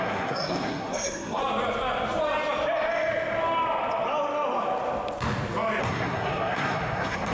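Basketball game sounds in a large sports hall: a basketball thudding on the court, with a few short high sneaker squeaks about half a second in. A sharp knock comes right at the start, and further ball knocks come in the second half, all with the hall's echo.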